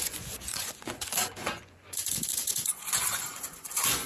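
Handling noise: aluminium foil crinkling and a flat metal tin clicking and knocking as it is picked up and set on a wire oven rack. The sound comes as irregular small clicks, with a rapid crackle in the middle and a knock near the end.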